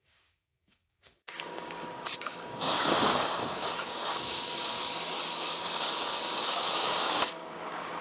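Hose spray nozzle spraying water hard at the drain opening under an air compressor tank, flushing rust and dirt out of the tank. It is a loud, even hiss that starts sharply about two and a half seconds in and cuts off about four and a half seconds later, over a steady background hum.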